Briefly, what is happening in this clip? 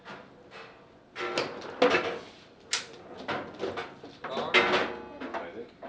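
Table football in play: sharp knocks and clacks of the ball and rods against the plastic figures and the table, coming in irregular bursts.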